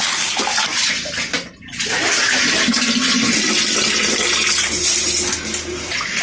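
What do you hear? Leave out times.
Water splashing and running off as washed rice is scooped out of a steel pot of water with a metal strainer ladle and drained.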